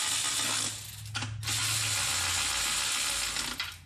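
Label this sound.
power ratchet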